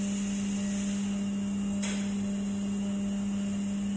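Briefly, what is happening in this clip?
CNC vertical milling machine's end mill cutting a 6061-T6 aluminium block under flood coolant: a steady hum from the spindle and cut over a coolant hiss, with a few light clicks.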